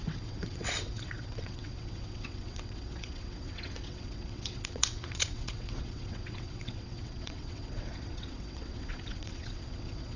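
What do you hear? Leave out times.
Close-up eating of boiled seafood.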